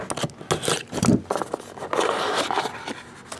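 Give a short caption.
Cardboard trading-card box being handled and opened: irregular clicks, taps and scrapes as the box is turned over and the inner box slid out.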